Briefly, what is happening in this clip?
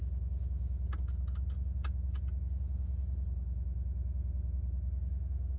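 2017 Mercedes-AMG G63's twin-turbo 5.5-litre V8 idling steadily in Park shortly after a cold start, a deep even rumble.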